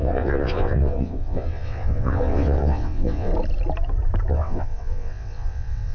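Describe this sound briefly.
Water sloshing and gurgling around an underwater camera held just below the sea surface, irregular splashes and bubbles over a constant low rumble.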